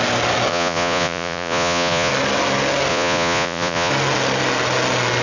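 John Deere classic super stock pulling tractor's turbocharged diesel engine running flat out under load as it drags the weight-transfer sled. The engine note holds steady throughout.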